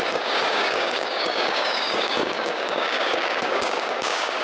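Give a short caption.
New Year's Eve fireworks and firecrackers going off without pause: dense, overlapping bangs and crackling.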